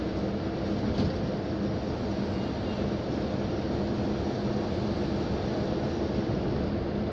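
Steady road, wind and engine noise from a moving vehicle, with a low steady hum and one short tick about a second in.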